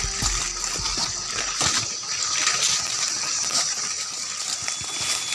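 Leaves and branches rustling, with twigs and leaf litter crackling, as people push through dense forest undergrowth on foot.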